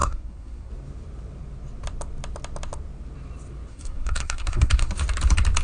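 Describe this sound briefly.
Fast typing on a low-profile mechanical keyboard built into a laptop.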